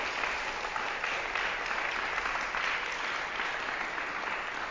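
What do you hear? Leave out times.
Audience applause in a concert hall.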